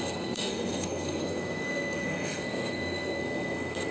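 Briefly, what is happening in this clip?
Hands handling a small cardboard accessory box.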